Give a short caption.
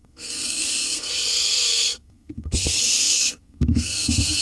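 Barn owl nestlings giving their hissing, snore-like begging calls.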